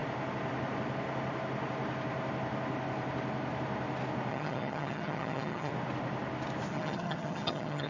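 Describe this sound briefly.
Semi truck's diesel engine and road noise heard inside the cab with a steady hum.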